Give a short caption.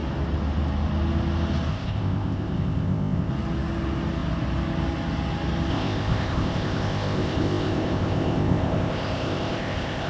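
Self-propelled forage harvester running at work in a maize field, with a tractor and trailer alongside.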